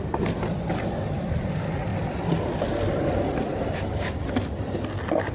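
Skateboard wheels rolling on concrete pavement, with a few light clicks and one sharp clack of the board near the end.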